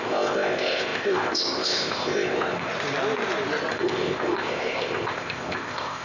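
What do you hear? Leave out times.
Table tennis ball clicking off bats and the table in a rally, a string of sharp clicks over a steady murmur of voices in a large hall.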